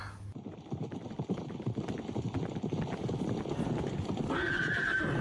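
Horses galloping over grass: a rapid drumming of hooves that grows louder, with a horse neighing about four and a half seconds in.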